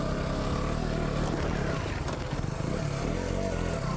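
KTM 125 Duke's single-cylinder four-stroke engine running as the motorcycle is ridden along a grassy dirt track, its revs rising and falling with the throttle.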